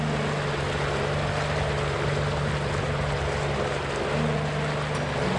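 Jet ski engine running at a steady cruising speed over the rush of water, its note shifting slightly a couple of times in the second half.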